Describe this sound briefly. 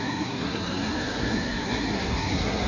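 TMK 2200 low-floor tram passing close by in street traffic, with a whine that glides up and down in pitch over the steady rumble.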